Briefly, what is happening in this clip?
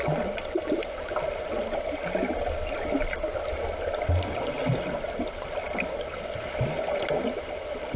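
Muffled water sound picked up by a camera held underwater: a steady low wash with irregular bubbling pops and knocks.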